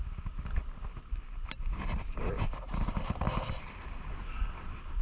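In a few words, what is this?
microphone handling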